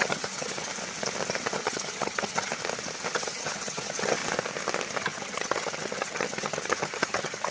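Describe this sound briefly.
Hot oil sizzling in a wok as batter fries, a steady hiss full of small crackles and pops.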